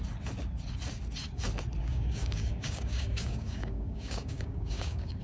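Game cards handled in the hands: faint rustling and small clicks of card stock as cards are slid apart and sorted into piles.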